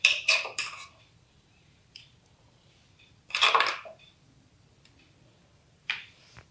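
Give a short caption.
Tableware being handled: short knocks and clinks as a plastic chutney bowl and a steel spoon are set on a plate.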